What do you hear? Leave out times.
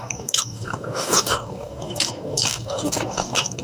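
Close-miked chewing of rice and fried egg eaten by hand: wet mouth smacks and sharp clicks at irregular intervals, with fingers squishing and mixing rice on the plate between mouthfuls.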